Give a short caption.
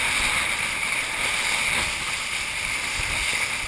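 Steady rushing noise of a kiteboard skimming over choppy water, with wind over a chest-mounted GoPro.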